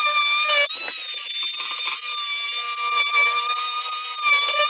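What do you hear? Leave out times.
Oscillating multi-tool cutting through PVC pipe.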